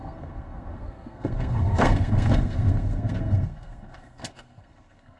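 Steady road noise from a moving car, then about a second and a half in a sudden loud bang and rumble with a sharp crack, dying away over about two seconds with a few more sharp knocks.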